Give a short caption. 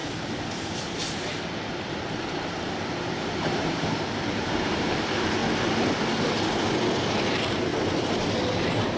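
MLW diesel locomotive hauling a freight train: the engine runs with a steady drone and the wheels clatter over the track, growing louder as it comes near.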